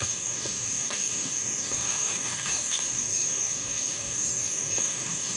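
Steady high-pitched drone of forest insects, with a few short sharp knocks of a machete blade against a durian husk, the loudest about half a second in.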